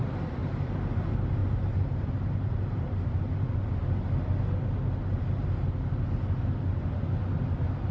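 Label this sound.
ferry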